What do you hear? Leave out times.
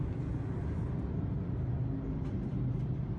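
Sydney Trains Waratah electric train running underground, heard from inside the carriage: a steady low rumble with a few faint clicks.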